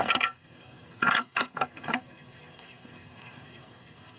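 Steady high chirring of crickets, with a few sharp metal clinks in the first two seconds as steel hardware and tools are handled on the mower's blade pan.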